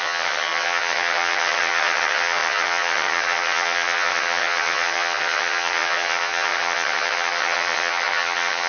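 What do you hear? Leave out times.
Audience applauding.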